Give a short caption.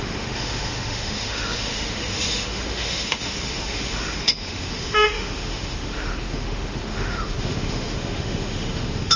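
Street traffic noise.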